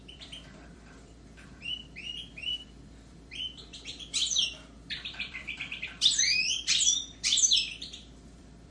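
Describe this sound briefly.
Caged goldfinches and Raza Española canaries singing: repeated bursts of fast, twittering, warbling phrases separated by short pauses.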